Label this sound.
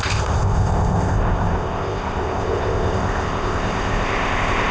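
clicks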